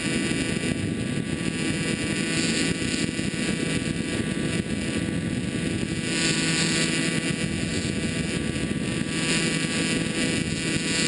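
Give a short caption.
Finwing Penguin RC plane's electric motor and pusher propeller running steadily, heard from the onboard camera with wind rush over the microphone.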